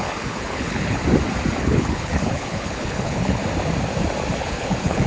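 Small waves of Atlantic surf washing in over a sandy beach, with wind buffeting the microphone in irregular low rumbles.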